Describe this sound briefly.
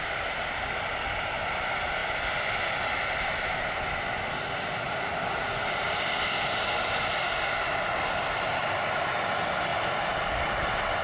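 Boeing 737-800 on final approach with gear down, its CFM56-7B turbofans sending out a steady whine and rushing noise that grows gradually louder as the jet comes closer.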